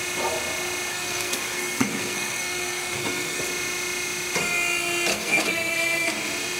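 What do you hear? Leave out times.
ARI tire-cutting machine running steadily, its motor giving a constant hum and whine, as the blade cuts through a rotating foam-filled loader tire, with irregular knocks and clicks throughout.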